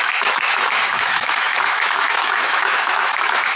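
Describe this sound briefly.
Audience applauding: many hand claps over a steady wash of clapping.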